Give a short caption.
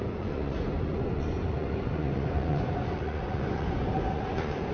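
Seoul Subway Line 4 electric train pulling out of the station.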